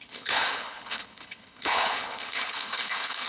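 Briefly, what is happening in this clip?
Dry deadwood snapping: two sharp cracks.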